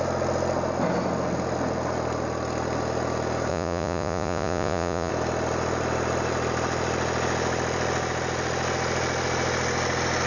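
Long 510 tractor's diesel engine running at a steady speed as it drags a box blade along a gravel driveway.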